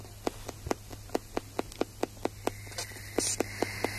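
Ghost-hunting spirit box sweeping through radio channels: rapid, evenly spaced clicks about four to five a second over faint static and a steady low hum, with a faint high whine joining about three seconds in.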